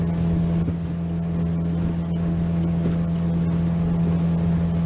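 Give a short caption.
Small boat's outboard motor running at a steady cruising speed, with water and wind rush from the hull under way.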